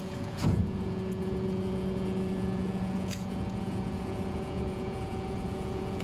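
Rear-loader garbage truck running its compaction cycle: the engine and hydraulic pump hum steadily as the packer blade comes down over the bagged trash in the hopper. There is a knock about half a second in and another near the end.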